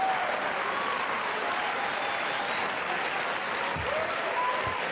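Studio audience applauding steadily after a joke's punchline, with a few cheers.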